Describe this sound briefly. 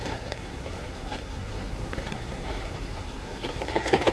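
Plastic bag crinkling and crackling as fry bread dough is squeezed and mixed inside it by hand.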